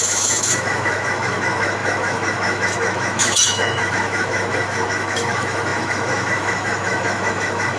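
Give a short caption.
A manual metal-turning lathe running with a steady motor and gearbox hum while a part is turned.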